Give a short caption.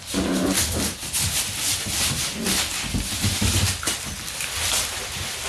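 Dog whimpering in a string of short cries, some louder than others.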